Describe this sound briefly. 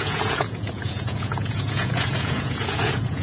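A block of grainy dirt crumbled and squeezed by hand in shallow water: gritty crunching and scattered crackles as wet grains trickle and drip into the water.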